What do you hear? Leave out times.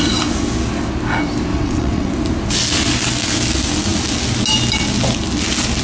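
Metal spatula scraping and clinking in an aluminium rice pot as steamed rice is scooped out onto a hot teppanyaki griddle, with a light sizzle. Three sharp metal clinks ring out.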